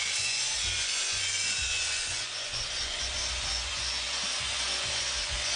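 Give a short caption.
Angle grinder with a thin cut-off wheel cutting a steel motorcycle rear fender.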